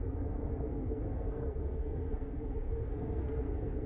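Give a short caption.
Steady, loud wind rumble on the microphone of a camera riding on a racing bicycle at speed.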